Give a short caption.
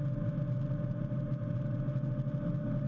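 Electric motorbike's Cromotor hub motor whining at speed.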